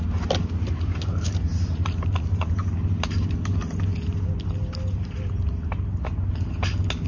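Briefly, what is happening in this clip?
Hens pecking at food on a small wooden treat stand, their beaks tapping in scattered sharp clicks.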